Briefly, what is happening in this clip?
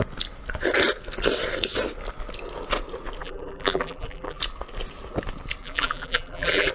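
Close-miked eating of braised sheep's head: meat being torn apart by plastic-gloved hands and wet chewing and biting.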